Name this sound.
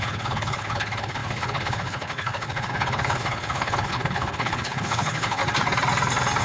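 tractor engine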